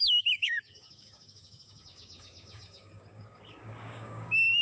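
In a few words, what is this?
magpie-robin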